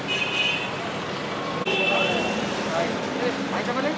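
Traffic noise and people talking in the background, with two short, high-pitched tones, one near the start and one about two seconds in.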